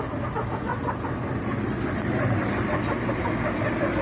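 Heavy diesel truck engine running steadily close by.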